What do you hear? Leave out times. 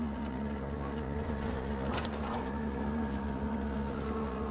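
Orion VII diesel-electric hybrid transit bus running, heard on board: a steady whine over a low drone.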